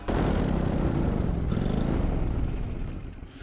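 Paramotor engine and propeller throttled up suddenly, then losing power and dying away over the last second or so: the engine cutting out, which the pilot puts down to worn perishable parts he had not replaced.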